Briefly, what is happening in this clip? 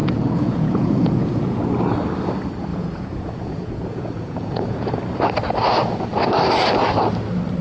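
Water moving around a wooden canoe on a shallow, muddy river, with wind on the microphone.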